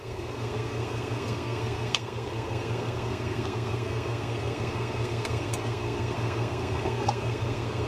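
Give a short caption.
Steady low mechanical room hum, with a few sharp, scattered metal clicks as a small steel pick works an E-clip off a spinning reel's gear shaft.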